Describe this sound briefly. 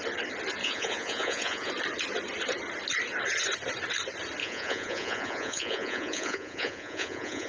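Close-miked eating sounds: wet chewing and mouth sounds, mixed with fingers squishing rice in curry sauce. The small clicks and crackles come thick and fast throughout, with no pauses.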